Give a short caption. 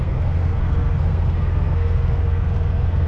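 Heavy truck's diesel engine running at low speed while the truck creeps forward, heard from inside the cab as a steady low drone.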